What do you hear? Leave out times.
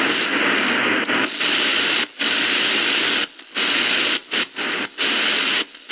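Shortwave static and hiss from the Prunus J-160 radio's speaker as it is tuned across the band, cutting out for a moment again and again as the tuner mutes at each step.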